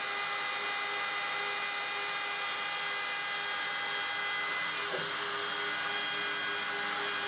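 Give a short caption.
Router spindle of a homemade CNC wood router running steadily while its small end mill cuts 10 mm aluminium plate (AlCuMg1): a constant whine with a strong high hiss of cutting and a few faint ticks.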